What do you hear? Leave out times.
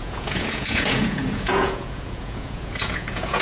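Small hard objects clicking and clinking as they are handled and set down on a workbench.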